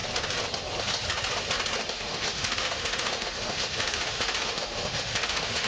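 Amtrak passenger train passing close at speed. The trailing GE Genesis diesel locomotive goes by first, then a steady rush of stainless-steel passenger cars, with the wheels clicking and clattering on the rails.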